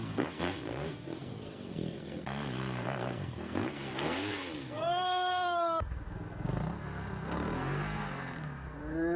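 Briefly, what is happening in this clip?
Dirt bike engines revving hard, pitch sweeping up and down again and again under full throttle on a steep sand hill climb, breaking off abruptly several times.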